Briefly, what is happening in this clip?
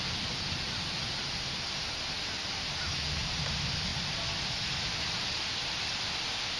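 Steady rain falling, a constant hiss.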